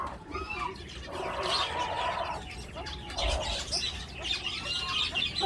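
Mixed calls of aviary birds: fowl clucking and small birds chirping in short, scattered calls.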